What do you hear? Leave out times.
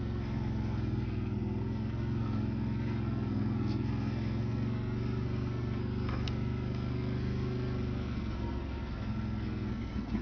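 Quad bike (ATV) engine running steadily under way on a rough dirt trail, heard from on board.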